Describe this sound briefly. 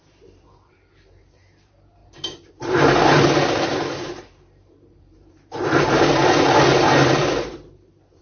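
Sewing machine stitching a seam in four short runs, each starting and stopping abruptly.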